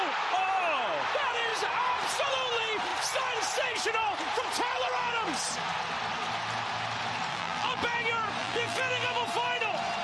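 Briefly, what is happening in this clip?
Stadium crowd noise from a televised soccer match: a steady crowd din with individual voices rising and falling above it, and a broadcast commentator speaking at times.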